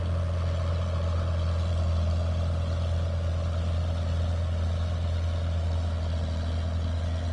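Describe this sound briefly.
Large farm tractor's diesel engine running at low, steady speed.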